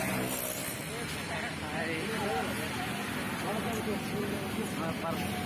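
Outdoor street ambience: voices talking in the background over a steady low rumble of road traffic.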